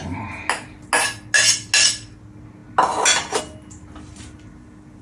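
Stainless steel bowls clanking as they are moved and set down. There is a quick run of clanks in the first two seconds and another cluster about three seconds in.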